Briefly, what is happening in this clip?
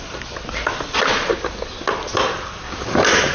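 Irregular light clicks and taps of a screwdriver and fingers on the plastic housing of an Audi Q7 exterior mirror as its retaining hooks are pried free.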